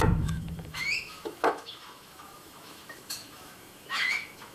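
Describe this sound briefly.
Metal spoon clicking and scraping against a stone mortar as grated-coconut seasoning is mixed.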